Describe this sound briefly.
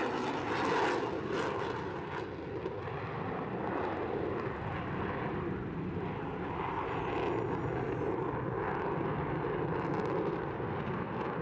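F-22 Raptor jet fighter flying a display pass, its engines giving a loud, steady roar with a droning tone running through it.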